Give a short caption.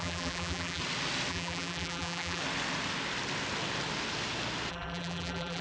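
A steady hiss of outdoor ambience.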